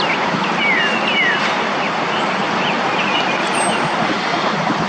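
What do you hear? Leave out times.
Outdoor ambience: a steady background rush with birds chirping and calling on and off throughout.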